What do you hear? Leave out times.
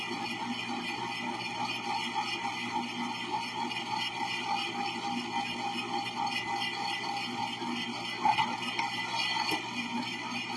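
Electric ice cream maker running with a steady hum as it churns a batch of ice cream, while chopped almonds are added through the lid. A few sharp knocks of a knife and wooden cutting board break in, the loudest one early on.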